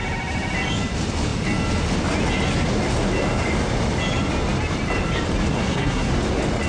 Hankuk Univ. of Foreign Studies Station - 외대앞 crossing alarm
One of the few level crossings in Seoul...there have always been crossing guides there on my (few) visits...
Imun, Seoul, South Korea, 6 February 2019